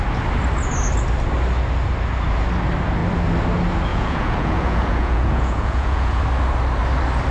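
Steady, dense highway traffic: engines and tyre noise from many cars, heaviest in the low end.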